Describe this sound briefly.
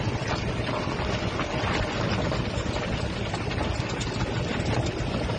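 Wind buffeting a phone's microphone as a steady rumbling rush.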